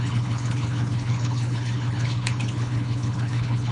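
Steady low hum with a wash of running water from aquarium sump equipment, and one faint click about halfway through.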